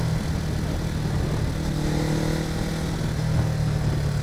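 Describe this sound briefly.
Motorcycle engine running under way, its pitch climbing and dropping several times as it accelerates and shifts gears, with wind rushing over the microphone.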